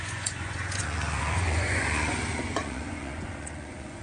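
A motor vehicle passing by, its engine hum swelling to a peak about two seconds in and then fading away. A sharp knock near the end.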